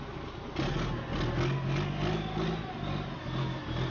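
Boat engine running, getting louder about a second in.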